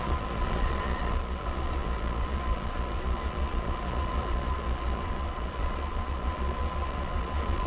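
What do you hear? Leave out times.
Steady low rumbling hum with a hiss over it and a thin, high steady whine, unchanging, with no voice.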